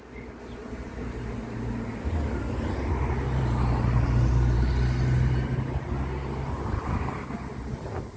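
A motor vehicle passing close by: its engine hum builds over a few seconds, peaks about four seconds in, then fades.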